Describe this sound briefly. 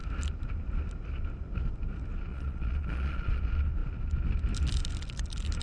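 Storm wind buffeting the microphone in a heavy, steady rumble, over the constant hiss and wash of large surf, with scattered sharp ticks against the camera.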